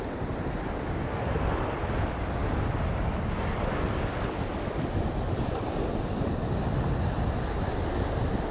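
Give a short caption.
Steady wind buffeting the microphone, a heavy low rumble, over the wash of breaking surf.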